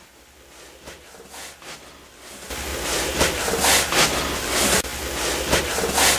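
Amplified audio-recorder hiss that comes in loud about two and a half seconds in, with a quick run of rasping, breathy bursts, presented as an EVP: a spirit voice saying "we are here". Before it, only faint room noise with a few light ticks.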